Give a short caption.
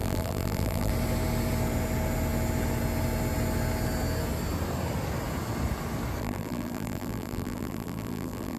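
1990 York Stellar air conditioner running: its three-phase reciprocating compressor hums loudly and steadily along with the condenser fan, with rain falling on the unit.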